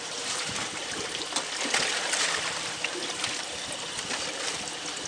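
Sea water sloshing and trickling against the side of a fishing boat, with a faint steady hum and a few light knocks.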